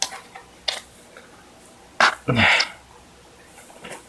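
Plastic latches of a hard waterproof box being worked open and shut, giving a few light clicks and a sharper snap about two seconds in. The latches had been filed down with a Dremel so they now open and close freely.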